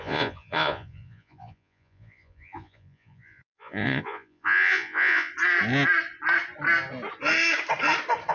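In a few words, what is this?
goose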